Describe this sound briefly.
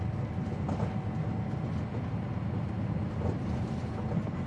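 Cummins ISL9 diesel engine of a NABI 40-foot suburban transit bus, heard from the back of the cabin while the bus is under way.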